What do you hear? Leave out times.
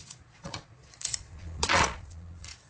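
Broccoli being cut and broken into florets on a bamboo cutting board: irregular sharp clicks and taps, with a few louder knocks now and then.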